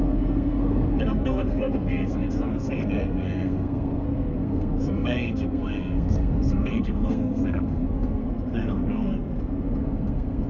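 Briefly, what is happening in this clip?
Steady road and engine rumble inside the cabin of a moving car on the highway.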